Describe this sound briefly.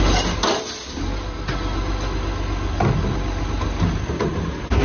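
Heavy diesel garbage truck running while its hydraulic side-loader arm lifts and tips a wheelie bin: the engine runs up loud with a steady whine in long stretches as the lifter works, drops back in between, and a few sharp knocks mark the arm and bin moving.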